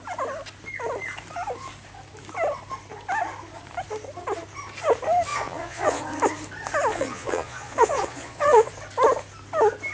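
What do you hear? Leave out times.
Finnish Lapphund puppies, a few weeks old, whimpering and squeaking as they nurse, with many short suckling smacks.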